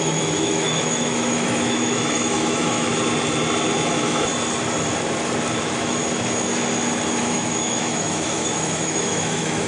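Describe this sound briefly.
Puff snack extrusion line machinery running.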